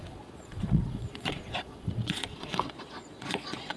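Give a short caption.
Kitchen knife slicing a green bell pepper on a wooden cutting board.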